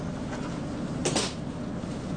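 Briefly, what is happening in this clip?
Steady low rumble inside a slow-moving ABB X10p electric railcar.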